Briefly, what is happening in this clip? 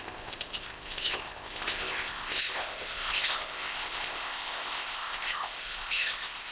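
Meat, potatoes and onions frying and sizzling in a black pot.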